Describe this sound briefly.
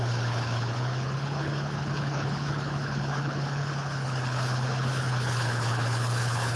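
Toyota Tacoma pickup wading through floodwater: a continuous rush and splash of muddy water thrown up along the truck's side by the tyres, with the truck's low engine hum underneath.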